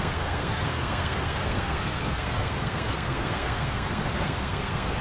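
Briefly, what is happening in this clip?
Steady rush of wind on the microphone and tyre noise from a vehicle driving along a paved road, a deep rumble with a hiss above it.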